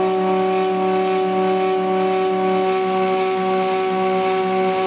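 Stepper motors of a homemade CNC hot-wire foam cutter whining as they turn the threaded rods that move the wire through the foam. The sound is several steady tones at once, and some of them shift to new pitches about three seconds in as the motors change speed.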